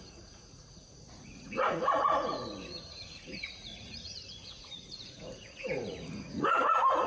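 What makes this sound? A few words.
dog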